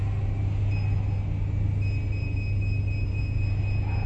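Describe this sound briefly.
Steady low electrical hum.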